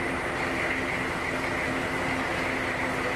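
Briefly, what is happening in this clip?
Steady mechanical drone with a constant low hum, the running machinery of a dairy barn.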